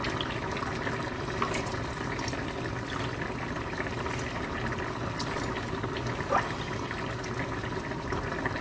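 Broth being ladled from a stainless-steel pot into a bowl, liquid pouring, with one short knock partway through, over a steady hiss.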